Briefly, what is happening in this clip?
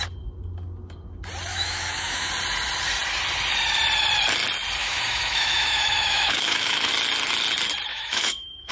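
Cordless drill driving self-tapping screws into galvanized steel hoop tubing.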